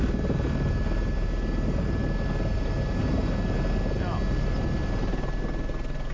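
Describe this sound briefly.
Airbus H125 helicopter heard from inside the cockpit on approach: steady rotor and turbine noise with a thin, steady high whine.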